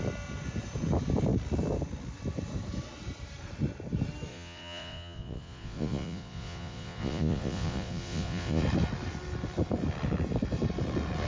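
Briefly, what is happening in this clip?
Electric SAB Goblin RAW 700 RC helicopter spooling up.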